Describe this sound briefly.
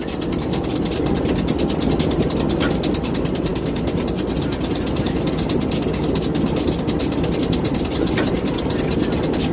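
Diesel-electric locomotive engine idling steadily close by, with a few faint metallic clinks from a screw coupling being wound tight by hand.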